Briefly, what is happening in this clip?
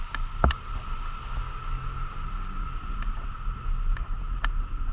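Footsteps and scattered clicks and knocks of carried gear while walking outdoors, over a steady background of low rumble and a constant high hum.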